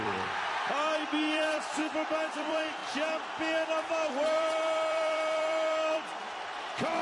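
Boxing ring announcer calling out the new champion over the arena PA in a long, drawn-out delivery, with held notes and a sweeping fall in pitch at the start and again near the end, a crowd cheering underneath.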